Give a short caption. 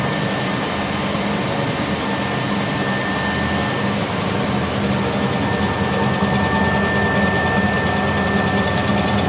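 Laser engraving machine running while it engraves glass.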